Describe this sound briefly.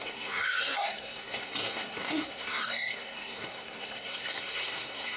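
Mutton curry sizzling and bubbling in a kadai, with a metal ladle knocking and scraping against the pan a few times.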